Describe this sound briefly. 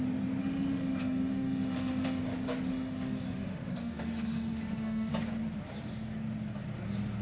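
Hidromek HMK 102S backhoe loader's diesel engine running steadily as the machine drives off.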